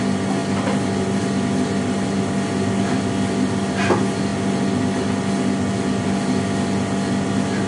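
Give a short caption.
Dishes and metal cookware clinking now and then as they are washed by hand at a kitchen sink, over a steady low hum.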